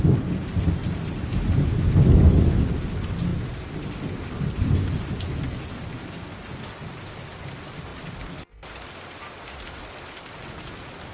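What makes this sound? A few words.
thunderstorm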